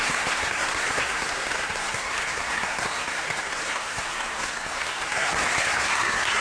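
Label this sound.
audience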